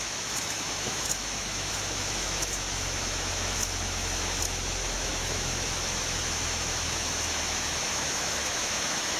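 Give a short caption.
Steady rushing water of a waterfall and creek, with a few light knocks scattered through.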